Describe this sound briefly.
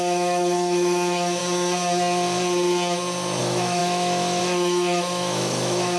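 Spindle motor of a 3018 desktop CNC engraver running at speed while the machine mills wood.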